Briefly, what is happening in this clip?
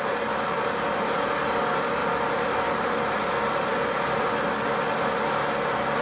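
Vertical milling machine running.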